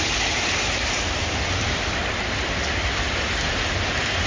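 Heavy rain falling steadily onto wet pavement and street.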